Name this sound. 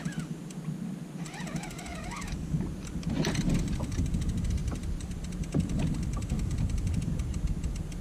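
fishing reel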